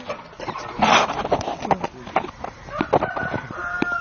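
A rooster crowing, with scattered sharp clicks and knocks.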